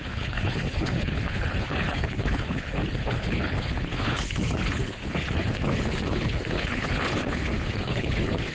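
Wind rumbling on the microphone of a camera on a moving mountain bike, with a constant clatter of small knocks and rattles from the bike running over rough ground.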